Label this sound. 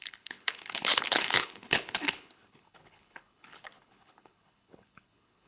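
plastic bag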